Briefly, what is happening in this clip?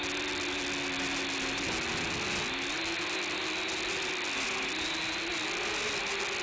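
Eachine H8C mini quadcopter's four motors and propellers buzzing in flight, heard close up from its onboard camera.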